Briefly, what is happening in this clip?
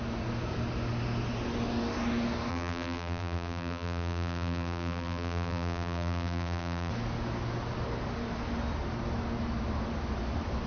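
Electric commuter train moving at a station platform over steady road traffic noise.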